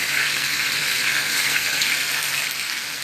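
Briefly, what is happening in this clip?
Marinated chicken wings sizzling steadily in hot oil in a frying pan, pan-fried before being simmered into adobo, with a couple of light clicks of metal tongs.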